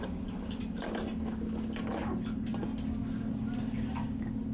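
Small clicks, scrapes and soft wet splashes from a wet Chihuahua puppy pawing and scrabbling at the side of a bathtub, over a steady low hum.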